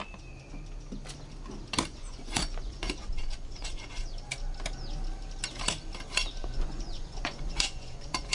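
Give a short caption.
Machete blade chopping and scraping along a bamboo pole to trim it.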